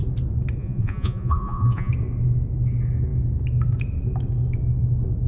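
Scattered small wet clicks, squelches and brief squeaks over a steady low hum.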